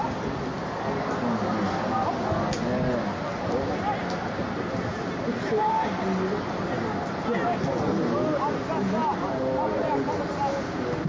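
Many voices talking and calling at once: the general chatter of soccer spectators and players at an outdoor match, with a few sharp knocks in the second half.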